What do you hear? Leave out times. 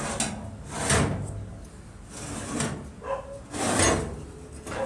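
Old, rusty electric circular saw being handled and turned over by hand, its metal body clunking and scraping against the floor, with several louder knocks.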